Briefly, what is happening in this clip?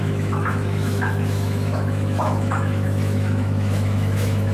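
Aquarium filters and air stones running: water bubbling and trickling over a steady low hum.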